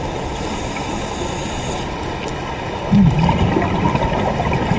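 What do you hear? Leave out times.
Muffled underwater sound picked up by a submerged camera: a steady dull wash of water.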